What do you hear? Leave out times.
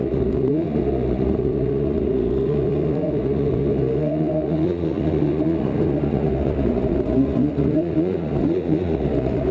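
2010 Arctic Cat Crossfire 800 snowmobile's two-stroke twin engine running as the sled is ridden over grass, revving up and falling back again several times.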